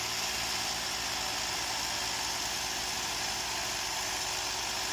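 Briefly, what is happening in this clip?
Several diesel tractor engines, Massey Ferguson and Fiat, running steadily under load as tractors hitched in a chain haul a heavily loaded sugarcane trolley through soft ploughed soil.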